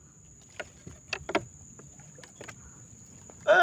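Scattered light knocks and taps on a wooden canoe's hull, about half a dozen irregular hits over a low background, as the angler shifts his rod and weight in the boat.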